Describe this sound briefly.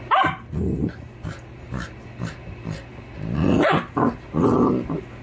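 Yellow Labrador puppy play-growling and grunting in short bursts while mock-biting.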